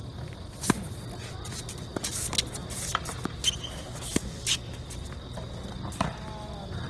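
Tennis ball struck by racquets and bouncing on a hard court during a rally: a string of sharp pops, irregularly spaced, the loudest about half a second in. Players' shoes shuffle and scuff on the court between shots.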